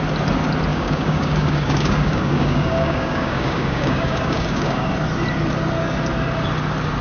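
Engine and road noise inside the cab of a VW Saveiro pickup on the move, a steady low drone over tyre rumble.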